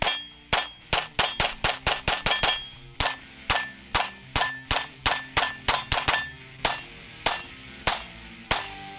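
Ruger Mark IV .22 LR pistol firing a string of about two dozen shots at steel targets, the hits ringing with a metallic clang. The shots come quickly at first, about four a second, then space out toward the end.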